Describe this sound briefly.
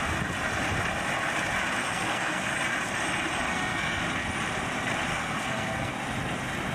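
Heavy farm machinery running steadily in a harvested corn field: a tractor hauling a loaded grain trailer.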